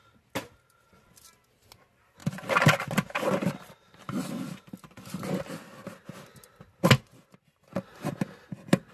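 Fingers prying and scraping at a cardboard box whose flap is glued shut: a few seconds of dense rubbing and scraping of cardboard, with sharp knocks less than a second in and at about seven seconds, and several quick taps near the end.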